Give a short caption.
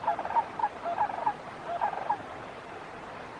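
An animal's short chirping calls, repeated in quick bursts of several notes, with pauses between the bursts.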